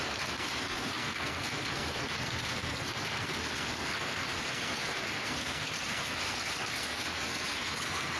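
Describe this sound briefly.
Many powerlooms running at once, weaving saree fabric: a loud, steady, rapid mechanical clatter that does not let up.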